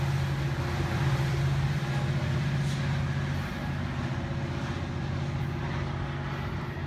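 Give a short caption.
Diesel-hauled Caltrain commuter train pulling out.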